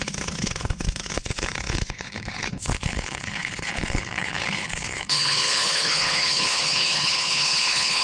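Electric arc welding, with the arc crackling irregularly as a steering drag link is welded onto an axle. About five seconds in it cuts off and an angle grinder starts abruptly, running steadily with a high whine while grinding the metal.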